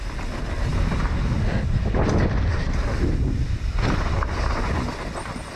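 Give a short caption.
Mountain bike descending fast on a dry dirt and gravel trail: wind buffeting the microphone and tyres rolling over loose dirt, with frequent knocks and rattles from the bike over bumps.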